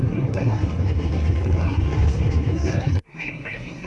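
Steady low rumble of a car cruising on a highway, heard from inside the cabin, with faint voices in the background. The rumble cuts off abruptly a little after three seconds in, leaving much quieter cabin sound.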